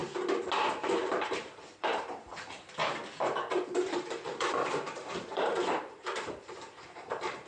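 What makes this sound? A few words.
plastic bottle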